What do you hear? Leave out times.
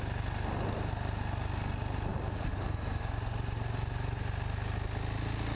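KTM 690 Duke's single-cylinder engine running through an Akrapovic slip-on exhaust with a catalytic-converter bypass pipe, heard from on the bike as it is ridden.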